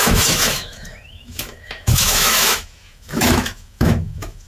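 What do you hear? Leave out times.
Compost crumbled and sprinkled from the hands onto small black plastic plant pots in short rustling bursts, topping up freshly sown seed pots.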